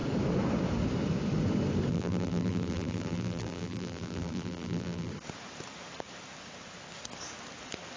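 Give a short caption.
Thunderstorm: rolling thunder over steady rain.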